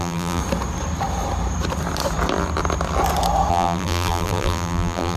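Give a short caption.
Scattered sharp knocks and scuffs of a worn Timberland leather boat shoe, its rubber sole breaking apart, against a concrete step.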